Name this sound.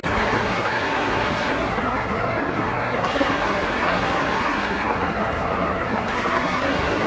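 ambient noise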